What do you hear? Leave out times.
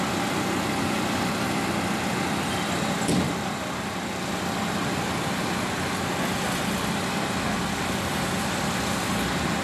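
Concrete mixer truck's engine running at a steady idle, a continuous drone.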